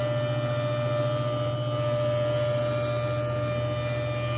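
A jointer cutting the edge of a pine board. The machine runs with a steady hum and a high whine, under the steady noise of the cutterhead knives planing the wood.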